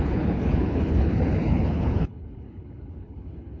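A loud, steady rumble of a subway train crossing the Manhattan Bridge cuts off abruptly a little over two seconds in. Quieter outdoor ambience follows.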